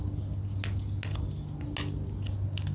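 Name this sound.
plastic packaging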